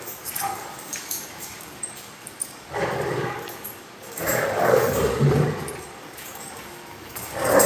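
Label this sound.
dog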